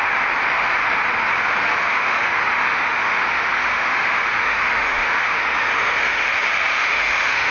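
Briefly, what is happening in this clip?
Steady, loud rushing hiss that does not change, with no distinct sounds standing out: the background noise of a boosted ambient audio recording.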